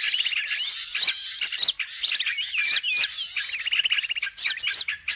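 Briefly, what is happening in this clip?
Bird-lure recording of a noisy chorus of many small songbirds: dense, overlapping high chirps and twitters that never let up.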